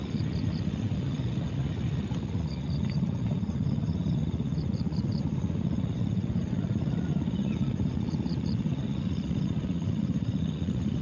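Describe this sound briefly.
Steady low rumble throughout.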